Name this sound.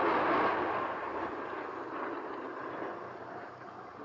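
train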